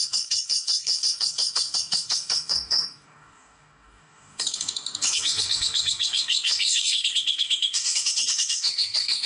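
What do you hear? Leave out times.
Lovebird singing a long ngekek.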